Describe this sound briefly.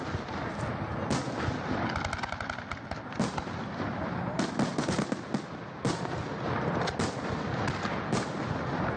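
Aerial firework shells bursting in quick, irregular succession: dozens of sharp bangs and pops, some ringing out, over a steady background din.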